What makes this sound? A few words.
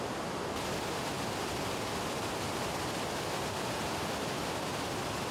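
river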